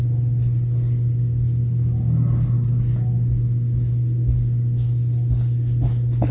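A steady low hum, with a few faint clicks near the end.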